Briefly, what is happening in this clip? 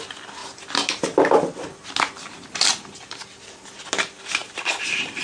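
Hands handling a smartphone's cardboard packaging: scattered taps, scrapes and paper rustles as the white inner box of documents is opened and a paper booklet slid out.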